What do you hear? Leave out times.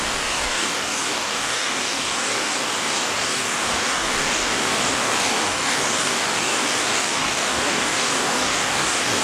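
Steady light rain: an even hiss of many small raindrops.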